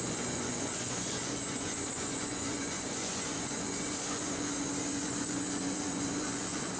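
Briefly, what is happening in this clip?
Yung Hua SM6015 steel coil slitting line running, with a steady loud hiss and hum.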